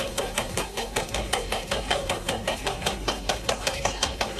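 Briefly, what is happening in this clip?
Hydraulic breaker on a Kobelco SK200 excavator hammering into hard limestone rock.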